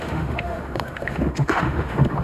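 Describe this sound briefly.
Lake water lapping and splashing against a plastic kayak's hull, with irregular small knocks and splashes and wind on the microphone.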